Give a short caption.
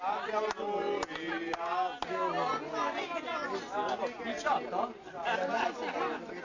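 Many people talking over one another at once, a lively crowd chatter, with a few sharp clicks scattered through it.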